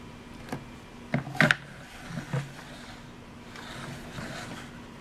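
A few light clicks and knocks from plastic pieces of a Play-Doh dentist playset being handled, the loudest pair about one and a half seconds in, followed by soft rustling.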